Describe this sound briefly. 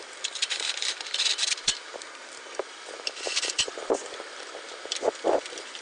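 Hands fitting small parts back onto a lawnmower engine during reassembly: scattered sharp clicks and taps of parts meeting, among softer scraping and rustling.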